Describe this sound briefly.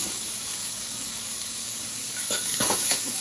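Steel ladle clanking and scraping in a wok, with scattered sharp metal clanks.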